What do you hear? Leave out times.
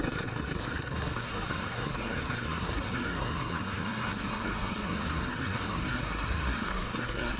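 MH-139A Grey Wolf twin-turbine helicopter in flight, heard from inside the open cabin door: steady rotor and engine noise with no change in pitch or level.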